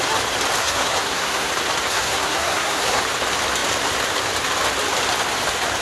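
Heavy rain pouring down steadily onto grass.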